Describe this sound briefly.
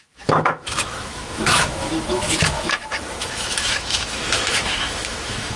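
Diagonal cutters snipping lengths of insulated wire from spools, with scattered sharp clicks and knocks as the wire, spools and cutters are handled and set down on a wooden bench.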